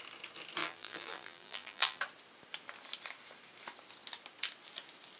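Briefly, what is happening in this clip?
Crinkling of a small clear plastic parts bag being opened and handled, with scattered light clicks of small steel pins and shafts set on the bench.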